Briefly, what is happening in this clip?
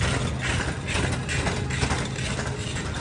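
Shopping cart rolling on a store floor.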